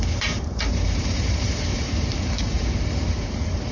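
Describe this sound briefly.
Sausages sizzling steadily on a slotted metal broiler pan over hot wood coals.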